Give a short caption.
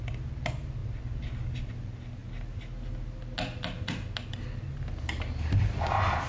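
Light clicks and taps of small tools and metal parts as hands work inside an opened iPhone 8 Plus.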